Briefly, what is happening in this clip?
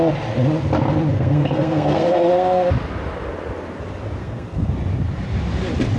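Rally cars driven hard on a gravel stage, one after another: engines revving up and dropping back through gear changes.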